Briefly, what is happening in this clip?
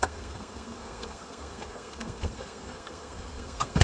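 Many honeybees buzzing steadily as they fly around a hive box just after a swarm transfer. Occasional sharp knocks of wooden hive equipment being handled break through.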